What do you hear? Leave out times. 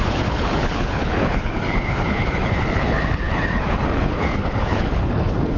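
Wind buffeting the camera microphone during a tandem parachute descent under canopy, a steady rushing noise.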